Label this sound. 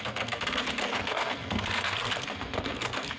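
firecrackers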